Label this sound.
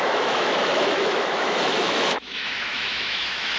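rushing water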